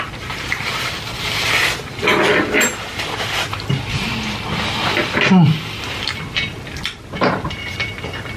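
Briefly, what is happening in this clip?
Close-miked eating: a man chewing pizza.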